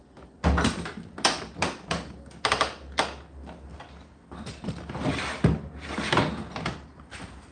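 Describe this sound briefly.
Knocks and clunks of a condenser tumble dryer's door being handled and pushed shut, in several irregular bumps.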